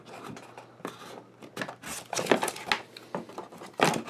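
A paper booklet being slid and lifted out of a cardboard box: rustling and scraping of paper on cardboard in several bursts, loudest a couple of seconds in and again near the end.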